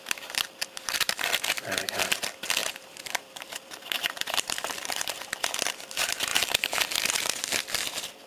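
Shiny plastic wrapper of a chocolate wafer packet crinkling as it is gripped, squeezed and turned over in the hand, with a short pause near the end.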